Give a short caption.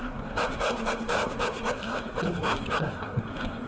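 Red panda nosing and sniffing at the wire guard around the camera, right against the microphone: a close, irregular run of scratchy rubs, clicks and breathy sniffs.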